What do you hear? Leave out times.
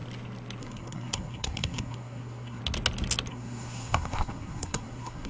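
Typing on a computer keyboard in short bursts of key clicks, with pauses between, over a low steady hum.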